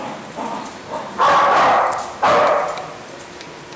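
Dog barking: two loud barks about a second apart, a little before the middle, with a couple of softer sounds before them.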